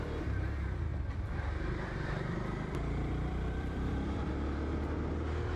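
Motorcycle engine running steadily under the rider as the bike picks up speed, heard from a helmet chin-mounted camera with wind rush over the microphone.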